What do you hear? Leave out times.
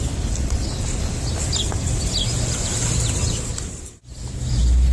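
Outdoor ambience of small birds chirping in many short, high calls, over a low rumble.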